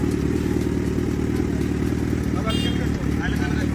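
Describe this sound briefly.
Suzuki Hayabusa's inline-four engine idling steadily through a short aftermarket slip-on exhaust, a low, even running note.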